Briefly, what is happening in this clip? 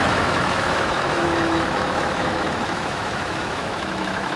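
Scania R500 tractor unit's V8 diesel engine running as the truck manoeuvres slowly with a trailer coupled.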